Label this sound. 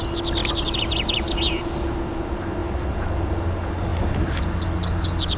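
bird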